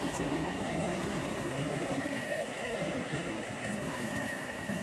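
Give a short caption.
Electric commuter train pulling slowly into the station, the rumble of its wheels on the rails under a motor whine that falls slowly in pitch as it slows.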